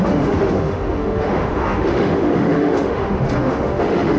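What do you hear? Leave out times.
Train running on the rails: a steady rumble with scattered light clicks.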